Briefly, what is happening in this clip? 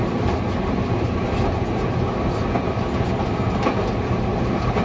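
Class 854 diesel railcar running at speed, heard from the driver's cab: a steady diesel engine drone with wheels clicking over the rails.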